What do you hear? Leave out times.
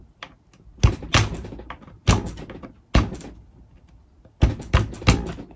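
A series of sharp taps and knocks in uneven clusters, with short silences between: the pivot rod being knocked back into an electric unicycle's pedal hinge.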